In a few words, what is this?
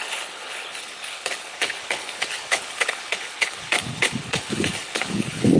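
digging stick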